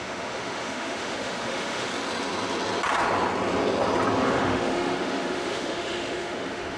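Chairlift grip passing over a support tower's sheave train (roller assembly) on a Von Roll VR 101 chairlift: a rumble that swells as the tower nears, a sharp clack about two and a half seconds in as the grip meets the rollers, a smaller knock a second later, then a rattling rumble that fades as the chair moves on.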